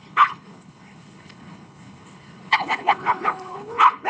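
Pug barking and whining: two sharp barks at the start, a quick run of yips about three seconds in over a whine that falls in pitch, then two more barks near the end leading into another long falling whine.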